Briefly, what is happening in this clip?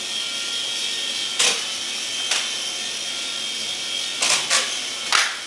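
Micro Hughes 300 RC helicopter's small electric motor and rotor running with a steady high whine.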